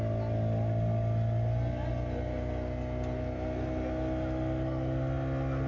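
Outboard motor of a small passenger boat running steadily under way as the boat pulls away from the jetty, a constant engine note.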